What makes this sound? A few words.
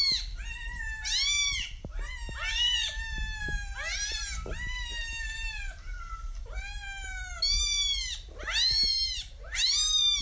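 cat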